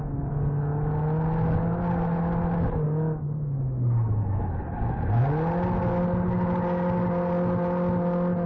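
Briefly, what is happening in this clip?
BMW 318ti Compact rally car's four-cylinder engine, heard from inside the cabin, revving up and dropping back again and again through gear changes and braking, with bursts of rushing tyre and road noise.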